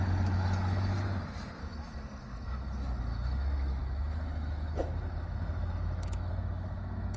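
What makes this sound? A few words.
truck engine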